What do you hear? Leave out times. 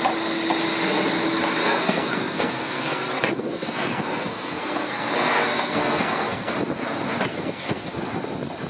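A London Underground S7 Stock District line train rolling slowly over pointwork, its wheels clicking over the rail joints and crossings, with a steady whine over the rolling noise.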